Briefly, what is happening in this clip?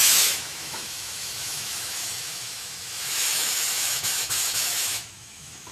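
Gravity-feed compressed-air spray gun laying a first coat of 2K high-build primer, a hiss of air and spray.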